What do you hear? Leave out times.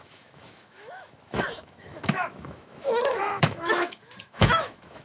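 Film fight scene: a series of about five sharp hits and thuds.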